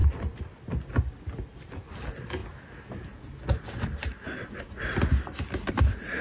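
A cat's paws and claws scuffling on stair carpet and against a feather wand toy as it bats and tears at the feathers: irregular scratchy clicks and soft thumps, with a louder thump near the end.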